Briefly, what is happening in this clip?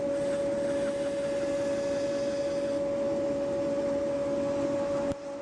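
Large knife-grinding wheel running with a steady, high-pitched motor hum while a knife blade is sharpened against it.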